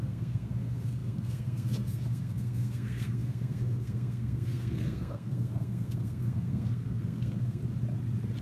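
A cat purring steadily, close to the microphone, with soft rustling as hands stroke its fur.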